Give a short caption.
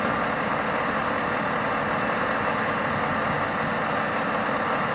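Heavy recovery vehicle's diesel engine running steadily at idle.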